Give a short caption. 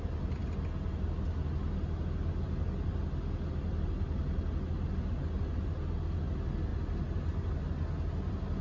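Steady low mechanical drone, like an idling motor.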